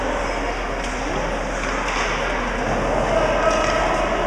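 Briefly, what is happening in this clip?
Ice hockey game sounds in a rink.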